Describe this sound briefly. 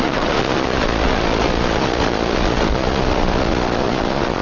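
Ocean surf breaking and washing up the sand among pier pilings, a steady rush of waves.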